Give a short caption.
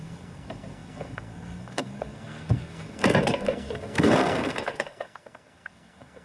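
Two-stroke Husqvarna chainsaw engine, converted to power a giant-scale radio-control airplane, being started.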